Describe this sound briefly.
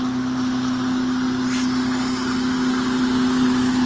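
Motorboat engine running with a steady drone as the boat moves across the fast river, over the rush of the rapids.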